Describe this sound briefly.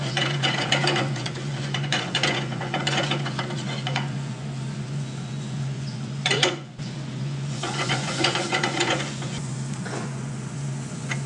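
A steel ladle stirring and scraping peas, tomato and grated paneer around a black frying pan as they fry, in repeated bursts of scraping and clatter. A steady low hum runs underneath.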